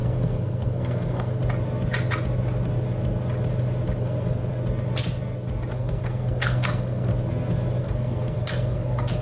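Sharp clicks of shells being loaded one by one into the cylinder of a Colt Single Action Army replica gel blaster, about eight in all, the loudest about five seconds in. A steady low hum runs underneath.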